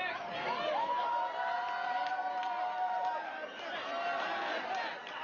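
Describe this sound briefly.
Audience cheering and yelling, with long whoops and shouts from many voices.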